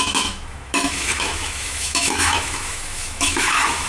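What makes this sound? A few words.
stirring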